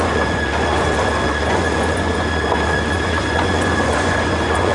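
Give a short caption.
Newman PM-1600 high-speed planer matcher running with boards feeding through its feed rolls: a loud, steady mechanical din with a constant high whine and a low hum underneath.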